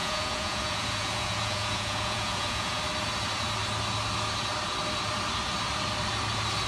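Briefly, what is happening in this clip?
C-5 Galaxy's TF39 turbofan engines running steadily on the ground: a steady jet whine over a broad rush.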